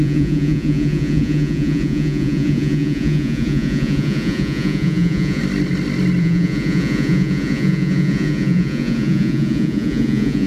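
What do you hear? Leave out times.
BMW S1000RR inline-four engine idling through an Akrapovič Shorty full exhaust system.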